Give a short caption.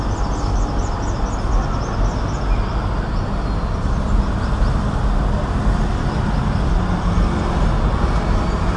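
Steady street traffic: a continuous rumble of cars and motorbikes on the road.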